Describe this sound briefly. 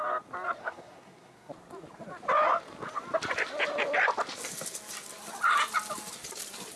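A flock of chickens, Brahmas among them, clucking and calling.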